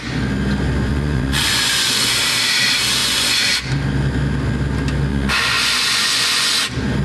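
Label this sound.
air blow gun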